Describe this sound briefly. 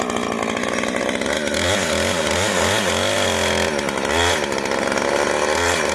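Husqvarna two-stroke chainsaw running at high throttle as it cuts into oak.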